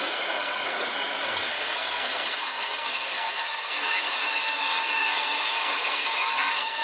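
Makita HS7601J 190 mm circular saw running and cutting along its guide rail through a sheet of MDF. A loud, steady sawing noise holds all the way through, with its whine shifting slightly in pitch as the cut goes on.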